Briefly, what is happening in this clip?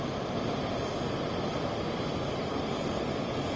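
Butane kitchen blowtorch burning with a steady hiss as its flame lights a tin of wood chips for smoking.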